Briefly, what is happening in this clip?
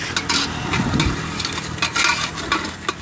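Metal ladle stirring and scooping in an aluminium pot of chicken boiling in tender coconut water, scraping and clinking irregularly against the pot's sides, several knocks standing out over a low steady bubbling hiss.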